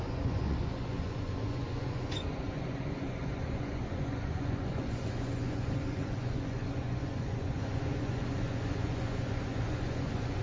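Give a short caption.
Steady low machinery hum aboard a cruise ship, from its engines and deck ventilation.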